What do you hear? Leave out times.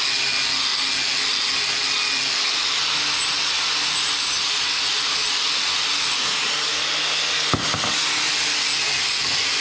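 An angle grinder coasts down, its whine falling steadily in pitch.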